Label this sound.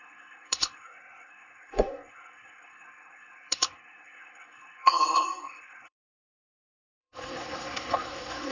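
stream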